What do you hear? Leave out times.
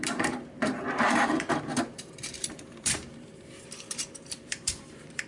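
Plastic parts of a Transformers Astrotrain action figure being handled and moved during transformation: a string of small, irregular clicks and snaps.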